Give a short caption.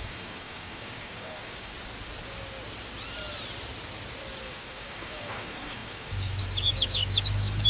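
Insects keeping up a steady high-pitched trilling chorus.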